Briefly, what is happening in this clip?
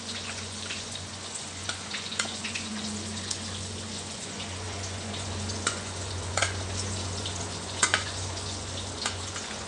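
Flour-coated chicken wings deep-frying in hot oil in a wok: a steady sizzle with scattered crackles and a few sharper pops.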